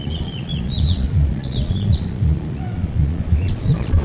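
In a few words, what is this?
parakeet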